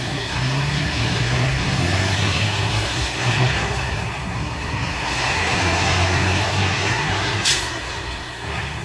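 Low steady diesel rumble as a garbage truck drives over a level crossing and a shunted freight train of container wagons rolls away. A brief sharp hiss of air comes a little after seven seconds in.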